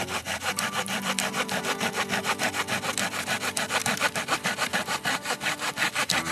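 Hand saw cutting through a wooden log with quick, even back-and-forth strokes.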